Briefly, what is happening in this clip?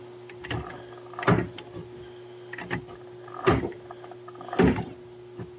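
Column gear shifter and cable shift linkage of a 6R80 automatic being worked through the gears: irregular clicks and clunks from the detents and linkage, sometimes in quick runs, over a faint steady hum.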